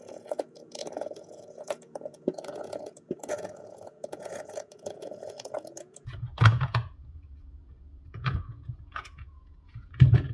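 Micro screwdriver turning small screws out of a plastic handheld inspection-camera housing: faint, rapid scratchy ticking. In the second half come about four sharp plastic knocks and clicks as the back compartment is separated from the case.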